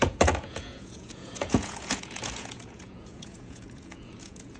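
Plastic toy train track pieces being handled and set down: a few sharp clicks and knocks in the first two seconds, then only faint handling.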